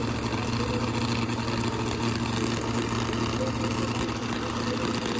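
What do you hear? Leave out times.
Two Mahindra diesel tractors, an Arjun 555 and a 575 DI XP Plus, chained together in a tug-of-war.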